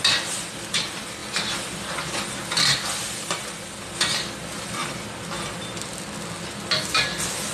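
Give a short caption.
Crab pieces sizzling in a stainless steel wok as a spatula stirs them, with repeated scrapes and clinks against the pan.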